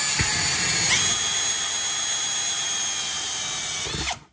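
Klutch cordless drill boring a 30 mm (1 3/16-inch) hole through a plastic case with the bit from the USB/voltmeter kit. The motor gives a steady whine that steps up in pitch about a second in and then holds, and it stops abruptly shortly before the end.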